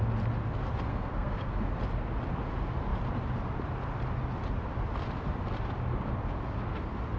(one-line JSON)
{"title": "bulwar Xawerego Dunikowskiego, Wrocław, Polska - Riverside Afternoon Near the Bridge", "date": "2021-07-20 15:00:00", "description": "Windy Tuesday afternoon. Recorded with Sony PCM D100 on a Rycote suspension and Manfrotto Pixi mini tripod. In addition to the standard Sony windscreen, I have used Rycote Baby Ball Gag, but still, some wind has gone through.", "latitude": "51.11", "longitude": "17.05", "altitude": "121", "timezone": "Europe/Warsaw"}